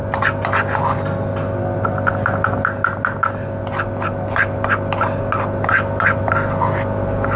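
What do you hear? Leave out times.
Metal spoon scraping and tapping against a plastic bowl and small plastic cups while pellets are scooped and portioned. The taps are scattered.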